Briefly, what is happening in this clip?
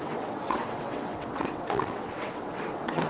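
Tennis balls being hit and bounced on an outdoor court.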